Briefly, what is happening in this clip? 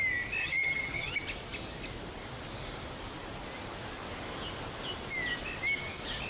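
Several small birds singing and chirping at once in a steady chorus of short trills and calls, over a faint background hiss of open air.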